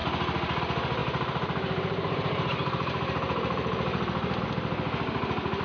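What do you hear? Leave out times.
Diesel tractor engine running hard under load, a rapid, even pounding, as it pulls a trailer loaded with sand.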